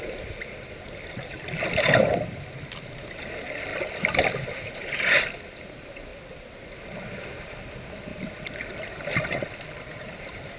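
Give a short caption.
Water heard underwater through a GoPro Hero 2's waterproof housing.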